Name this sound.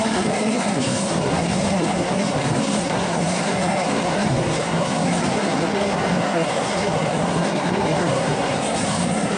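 train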